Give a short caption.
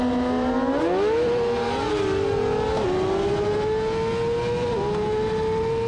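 Sport bike's engine heard from on board, holding steady revs.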